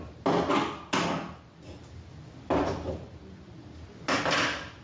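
A blender cup being detached from its base and handled: five separate clunks and knocks with short fading tails.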